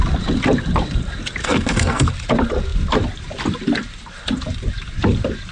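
Choppy water slapping and knocking irregularly against the hull of a small wooden boat, over a steady low wind rumble on the microphone.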